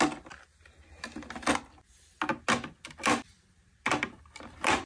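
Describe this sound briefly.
Sharp clicks and taps of bottles and packets being set into clear plastic drawer organizers.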